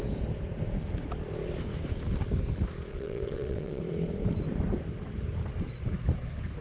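Wind buffeting an action camera's microphone in a gusty, fluttering rumble, with a faint steady engine drone in the background for roughly the first half.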